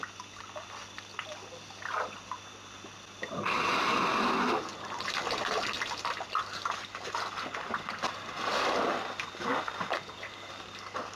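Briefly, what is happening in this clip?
Elephants drinking at a waterhole: water trickling and splashing as trunks dip in and lift out.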